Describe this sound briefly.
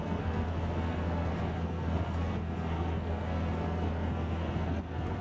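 Dodge Ram 2500's 12-valve Cummins 5.9 L turbo-diesel inline-six droning steadily at highway speed while towing a CAT D4 bulldozer, heard inside the cab over steady road noise.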